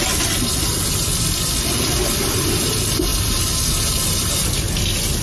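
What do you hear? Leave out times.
Kitchen tap running steadily into a sink while things are washed by hand under the stream.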